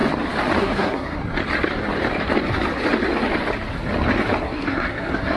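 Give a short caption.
Sled sliding fast over snow: a continuous loud rushing, scraping hiss, with wind buffeting the microphone.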